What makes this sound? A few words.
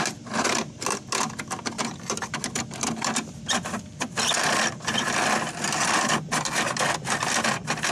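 toy truck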